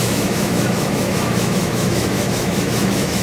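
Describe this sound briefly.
A drawing tool scratching rapid repeated shading strokes across paper on a drawing board, with a steady low hum underneath.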